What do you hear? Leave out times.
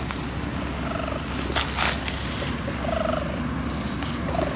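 Cat purring as it is stroked, over a steady high hiss and low rumble, with a few faint short chirps.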